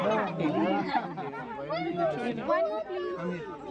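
Several people talking over one another: continuous overlapping chatter with no single clear voice.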